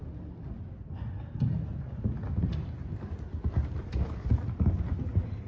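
Appaloosa horse cantering on a sand arena surface: dull, muffled hoofbeats that grow louder from about a second in as the horse comes nearer.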